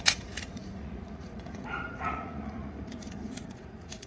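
Sharp plastic clicks and handling taps as a stripped copper wire is pushed into the push-in terminal of a single wall switch, the loudest click in the first half-second. Two short, faint pitched calls come about two seconds in over a low steady hum.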